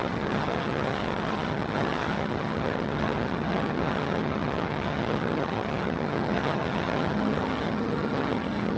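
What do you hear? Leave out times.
Beta 1400 model airplane in flight, heard from its onboard camera: loud wind rush over the microphone.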